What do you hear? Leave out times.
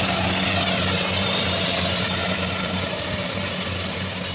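Kubota rice combine harvester's diesel engine running steadily under load as it cuts rice.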